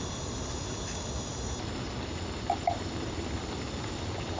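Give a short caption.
Cooking sounds at a portable gas stove: sharp crinkles and clicks of meal-kit packaging and utensils around a stainless mess tin of broth, with light dripping and pouring.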